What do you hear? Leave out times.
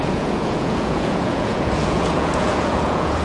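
Steady wash of river water and a low engine drone from a passing bumboat-style tour boat.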